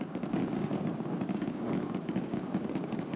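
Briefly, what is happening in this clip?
Aerial fireworks going off in a rapid, continuous barrage of bangs and crackles.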